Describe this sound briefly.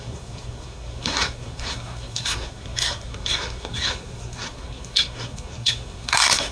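Close-miked eating: quiet chewing and crunching of fried chicken wings and crisp vegetable sticks.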